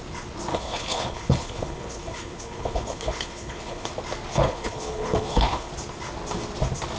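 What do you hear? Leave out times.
Covering iron rubbing and scraping as it is slid over laminating film on a foam wing, the film crinkling under it, with a handful of sharper knocks and clicks as it is handled.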